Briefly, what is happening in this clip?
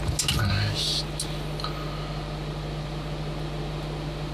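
Steady low hum of a car engine idling, heard inside the cabin.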